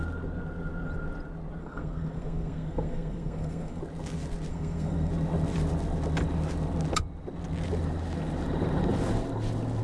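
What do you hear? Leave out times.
A fishing boat's outboard motor running steadily with the boat under way, over a haze of wind and water noise.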